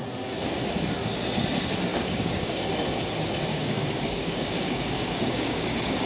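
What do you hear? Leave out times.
Steady street traffic noise as a Sapporo Type 8510 streetcar pulls away and a diesel city bus comes up close.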